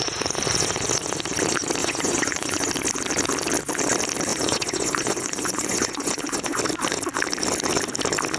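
Electric coffee maker running: a loud, steady hiss and whir with fine crackling all through.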